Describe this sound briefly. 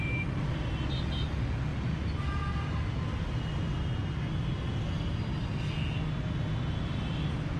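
Motorcycle engine and road noise heard from the back of a moving bike in dense city traffic, with short horn toots from surrounding vehicles at several points.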